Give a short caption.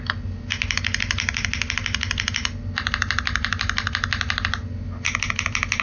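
Typing on a Meletrix Zoom75 SE mechanical keyboard with stock Gateron Quinn tactile switches, a PC plate, plate foam, switch pad and PBT keycaps: deep thocks in quick runs of keystrokes broken by short pauses.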